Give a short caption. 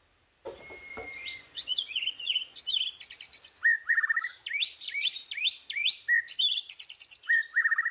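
Caged white-rumped shama (murai batu) singing without pause.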